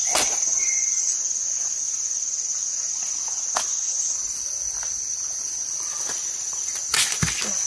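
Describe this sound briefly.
Steady high-pitched insect drone, like crickets or cicadas, running unbroken, with sharp knocks and clicks of handling over it.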